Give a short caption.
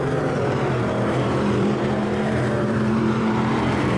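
WISSOTA Midwest Modified dirt-track race cars with V8 engines running laps. The engine notes rise and drop as the cars go through the turns and down the straights.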